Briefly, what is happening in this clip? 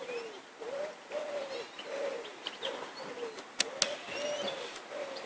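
Birds calling, faint: small songbirds chirping and trilling.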